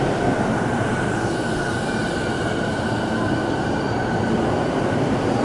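JR Keihin-Tohoku Line electric commuter train rolling slowly along the platform, a steady rumble of wheels on rails with a thin high whine that fades out about four and a half seconds in.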